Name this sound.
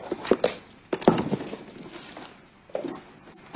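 cardboard box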